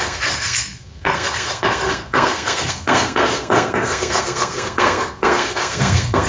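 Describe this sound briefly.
Chalk writing on a chalkboard: a quick run of short scratching strokes and taps.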